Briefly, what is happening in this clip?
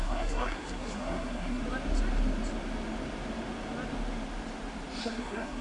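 Go-kart engines running on the track, heard through glass as a steady low drone, with indistinct voices in the background.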